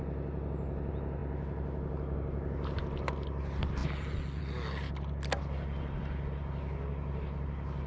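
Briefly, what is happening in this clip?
An engine running steadily at an unchanging speed, a low even drone.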